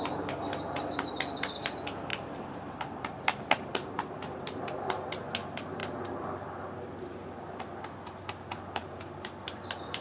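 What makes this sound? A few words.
body slapping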